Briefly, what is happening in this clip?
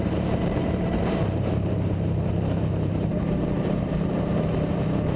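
Suzuki Boulevard M109R V-twin cruiser engine running steadily at highway cruising speed under a constant rush of wind and road noise, its note shifting slightly a few times.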